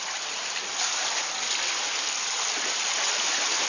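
Pool water splashing and washing in an indoor pool hall as a swimmer pushes off and swims backstroke, heard as a steady hiss of water noise.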